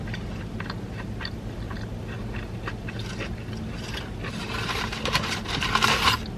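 Close-up chewing of a mouthful of burrito, with small wet mouth clicks. Over the last couple of seconds there is a louder crinkling of the foil wrapper as the burrito is handled and set down, over a steady low hum.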